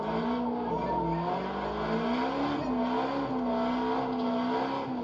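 Drift car's engine revving up and down as the car slides, its pitch rising and falling over and over, with tyre noise underneath.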